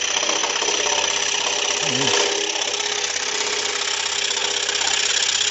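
Axminster AP535SS 21-inch scroll saw running steadily, its reciprocating blade giving a fast, even chatter as it cuts through a wooden board.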